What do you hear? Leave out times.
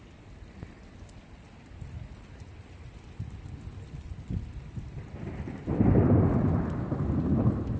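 Steady rain.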